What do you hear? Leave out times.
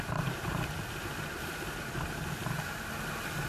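Steady rush of water and wind along a sailing catamaran's hull, with a steady high hum and a few sharp knocks.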